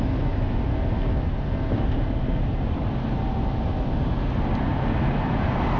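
Steady road and wind noise from a car driving, with a low running hum beneath. A broad swell of noise rises and fades about six seconds in.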